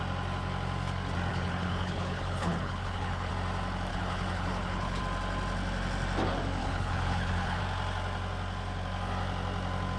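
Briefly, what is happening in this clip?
Mahindra compact tractor's diesel engine running steadily as the front-end loader works a dirt pile.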